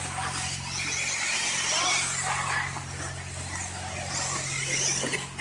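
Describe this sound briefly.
Electric 1/8-scale RC buggies racing on a dirt track, their brushless motors giving a high-pitched whine that rises and falls with throttle. A steady low hum runs underneath.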